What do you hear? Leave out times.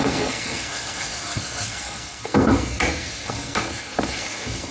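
Vegetables sizzling steadily in a frying pan.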